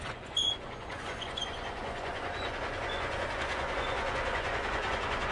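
Plastic wheels of a Bruder Mack toy dump truck rolling and grinding over gritty asphalt as it is pushed along by hand, a steady rough rumble that grows a little louder.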